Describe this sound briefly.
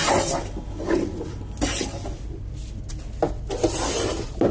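Hand plane shaving an old weathered wooden board.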